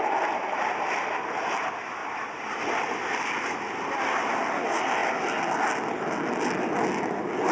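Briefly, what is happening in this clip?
F-15 Eagle fighter jet taking off.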